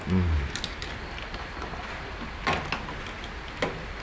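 A few sharp clicks and taps of a screwdriver and the plastic deflection yoke on the neck of an old Sharp CRT television's picture tube, as the burnt yoke is loosened and worked off. The loudest click comes a little under three seconds in.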